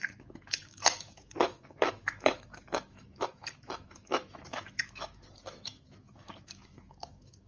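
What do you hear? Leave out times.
Close-miked mouth sounds of a person eating roast chicken and rice by hand: chewing and biting.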